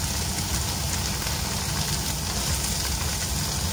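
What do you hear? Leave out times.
Tofu cubes frying in oil in a nonstick wok: a steady, even sizzle like light rain.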